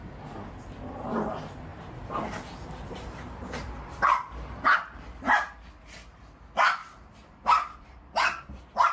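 Shih tzus barking while play-fighting: a few quieter sounds at first, then seven sharp barks over about five seconds, starting about three and a half seconds in.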